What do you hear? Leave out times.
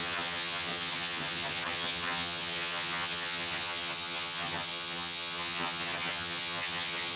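Steady hiss with many short, faint clicks scattered through it.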